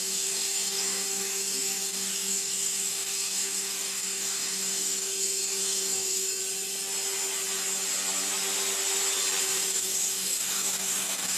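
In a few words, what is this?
RC helicopter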